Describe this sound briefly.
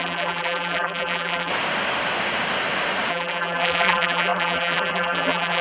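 Steady rushing noise on the flight deck of an Airbus A320 in an idle-thrust descent at about 290 knots. This is airflow over the nose and windscreen together with the cabin ventilation, with the engines at idle.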